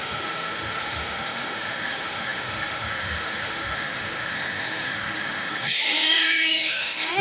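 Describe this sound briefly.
.21 nitro engine in an RC buggy idling steadily while being warmed up, its high-speed needle being richened against a lean bog.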